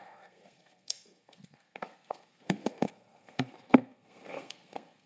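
Close camera handling noise: about seven irregular knocks and taps with soft rustling of clothing against the device.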